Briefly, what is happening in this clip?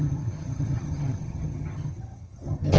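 Low mechanical rumble inside a KONE MonoSpace lift car.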